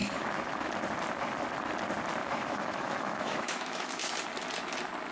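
Budae-jjigae simmering in a wide pan on a portable gas burner, giving a steady bubbling hiss. A brief run of sharp clicks and crinkles comes about three and a half seconds in.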